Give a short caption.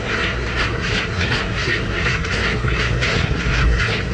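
Boston Dynamics Spot quadruped robot walking on a concrete floor.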